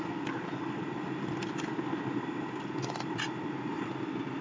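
Steady noise of a stove burner flame heating a large aluminium pot of liquid at the boil, with a few light clicks a little past halfway.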